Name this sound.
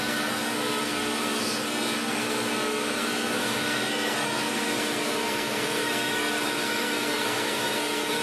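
CNC router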